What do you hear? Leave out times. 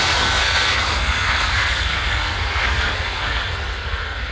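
Antonov An-124 Ruslan's four Lotarev D-18T turbofan engines at takeoff power during the takeoff roll.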